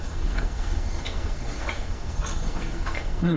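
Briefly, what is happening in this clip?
A person chewing a mouthful of fish.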